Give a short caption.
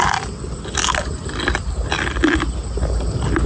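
A man biting and chewing crab.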